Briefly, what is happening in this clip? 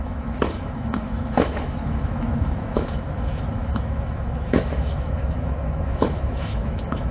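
Tennis rally on a hard court.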